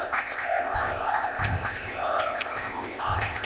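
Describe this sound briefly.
A basketball bouncing on a hardwood gym floor during play, amid the voices of spectators and players, echoing in a large gym.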